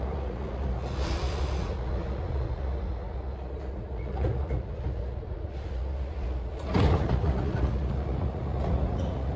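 SEPTA Broad Street Line subway car rumbling as it pulls into a station and stops; about seven seconds in, the doors open with a sudden loud clunk.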